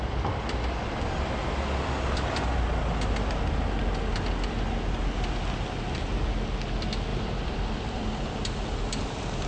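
Range Rover SUV driving slowly over paving and drawing up, its engine and tyres making a steady low rumble, with a few sharp clicks.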